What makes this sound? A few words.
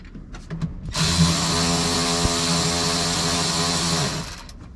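electric ratchet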